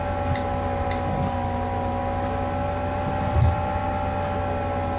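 A few soft clicks from an iPhone's on-screen keyboard as a word is typed, with a duller thump about three and a half seconds in. A steady hum of several constant tones runs underneath.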